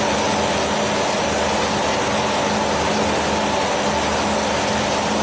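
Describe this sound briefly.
Spindle veneer peeling lathe running: a loud, even machine drone with several steady hums and no breaks.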